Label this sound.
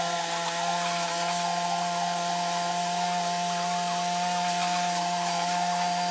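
welding torch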